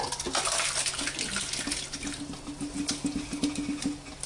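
Curdled milk and whey poured from a steel pot onto a straining cloth over a plastic bowl: a splashing pour at first, then a quick run of small liquid plops as the whey drains through.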